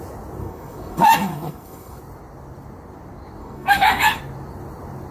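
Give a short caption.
Dog barking in short, high barks.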